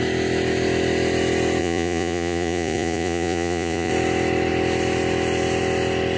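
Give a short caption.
Pancake air compressor running steadily, feeding an air spray gun that hisses as it sprays paint onto steel pipe fence.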